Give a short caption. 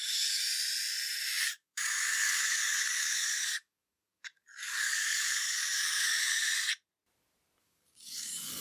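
A steel razor blade drawn back and forth across a water-soaked whetstone.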